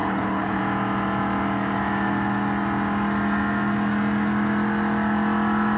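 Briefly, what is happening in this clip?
NASCAR stock car's V8 engine running hard at full speed around a banked oval, heard from inside the cockpit.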